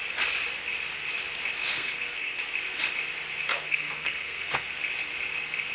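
Packaging wrap being handled, rustling and crinkling in a string of short crackles, over a steady faint high whine.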